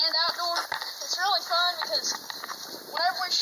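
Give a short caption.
A child's voice laughing and calling out without clear words.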